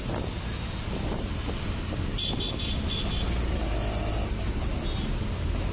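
Auto-rickshaw riding through city traffic: the three-wheeler's engine and road noise make a steady heavy rumble. A horn sounds several quick short beeps about two and a half seconds in.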